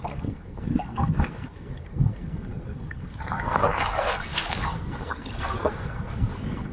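Water lapping and slapping against the hull of a small wooden boat, with wind on the microphone; louder splashing swells up about three and a half seconds in and again near the end.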